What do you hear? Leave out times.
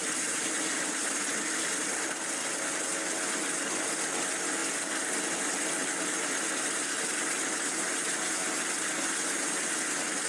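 Piper PA-46-500TP Meridian's single turboprop engine running at low power, a steady whine over propeller noise.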